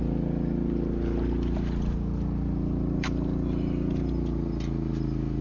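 Steady drone of the gigging boat's motor running at a constant pitch, with one short sharp click about halfway through.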